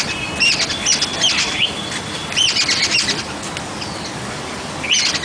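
Small birds chirping in several short runs of quick, high calls, with quiet gaps between them.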